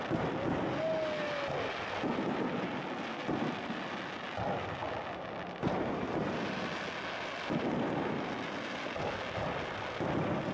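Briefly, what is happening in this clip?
Aerial firework shells bursting in a dense barrage, one burst running into the next with crackle in between.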